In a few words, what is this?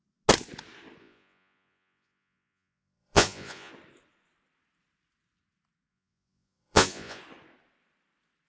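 rifle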